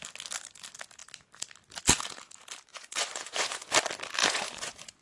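Foil trading-card packet (a Panini FIFA 365 sachet) crinkling and tearing as it is opened by hand, with one sharp crack about one and a half seconds in. The crinkling stops about a second before the end.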